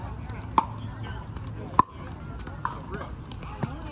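Pickleball paddles striking a plastic ball: three sharp, ringing pocks, about a second in, at two seconds (the loudest) and near three seconds, with fainter hits from neighbouring courts and murmuring voices in the background.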